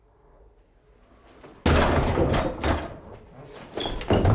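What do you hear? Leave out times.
A door struck hard in a crash.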